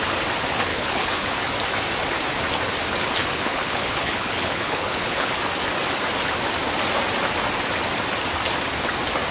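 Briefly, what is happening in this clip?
Heavy rain falling steadily: a dense, even hiss of rain with many small drop impacts.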